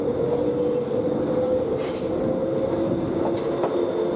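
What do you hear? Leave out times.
Kōnan Railway electric train heard from inside a car as it pulls out of the station and gathers speed.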